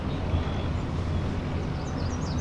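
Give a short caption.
Kinner B-5 five-cylinder radial engine and propeller of a 1935 Kinner B-2 Sportwing running as the plane touches down and rolls out, a steady low rumble that slowly fades as it moves away.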